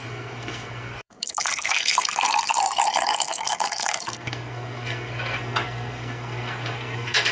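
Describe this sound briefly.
Americano being made at a two-group FAEMA espresso machine. Scattered clicks and knocks of cup and portafilter sound over a steady low hum.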